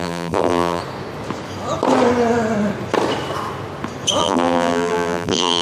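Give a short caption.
Tennis rally on a hard court.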